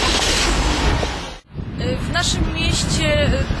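Outdoor street noise with passing traffic, cut off abruptly for a moment about one and a half seconds in, then people talking.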